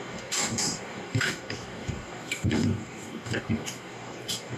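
Close-up chewing of a mouthful of tutong, the crisp burnt rice crust from the bottom of the pot, with kare-kare: short, irregular crunching and wet smacking sounds.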